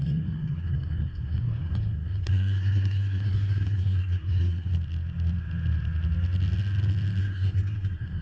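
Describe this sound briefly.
Snowmobile engine running steadily under way, heard from on board behind the windshield.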